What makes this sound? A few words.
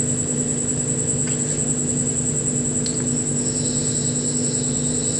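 hum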